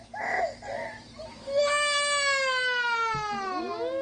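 A young child's voice: a few short sounds, then about two seconds in a long wail that slowly falls in pitch.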